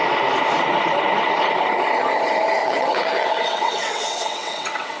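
RC model construction machines and trucks running on a dirt course: a steady mechanical hum holding a few fixed tones, with faint clinks and rattles, fading over the last couple of seconds.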